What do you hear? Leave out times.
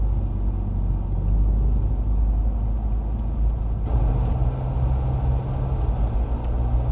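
Ford Ranger pickup on the move: a steady low engine and road rumble.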